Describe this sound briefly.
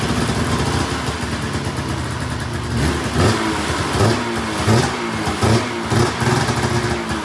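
1998 Polaris Indy XC 700 snowmobile's two-stroke triple engine running, with freshly cleaned carburetors and new spark plugs.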